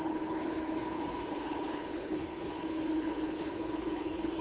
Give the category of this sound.
Sound effects > Vehicles